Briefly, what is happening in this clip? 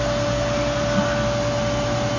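Thermwood five-axis CNC router running.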